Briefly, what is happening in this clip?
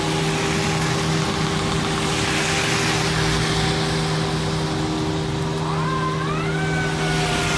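Traffic on a rain-wet road.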